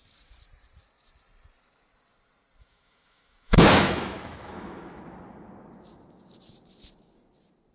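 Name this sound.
cannon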